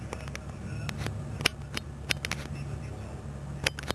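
Long-eared jerboa nibbling and crunching a piece of food held at its mouth: about a dozen sharp, irregular crunching clicks over a low steady hum.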